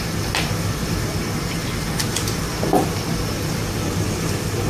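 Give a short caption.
Kitchen knife cutting button mushrooms on a plastic plate: a handful of sharp, irregular clicks as the blade goes through and taps the plate.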